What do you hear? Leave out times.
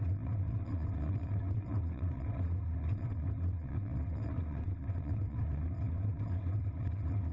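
Bicycle-mounted action camera in its housing picking up road vibration and wind.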